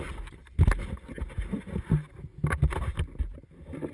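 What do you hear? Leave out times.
Handling noise close to the microphone.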